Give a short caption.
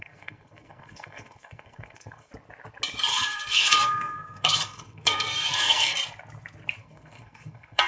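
Metal utensils scraping and clinking against a metal wok and a china plate while coconut curry is stirred and ladled out.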